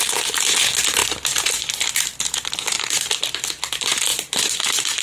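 Foil trading card pack crinkling and crackling as fingers work at its sealed end and struggle to tear it open. The crackle is densest in the first second and a half, then thins out, with a few more crinkles near the end.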